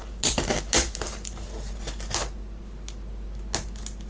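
Small knife cutting through the tape on a small cardboard box, giving sharp clicks and snaps: three quick ones in the first second, then single ones later on.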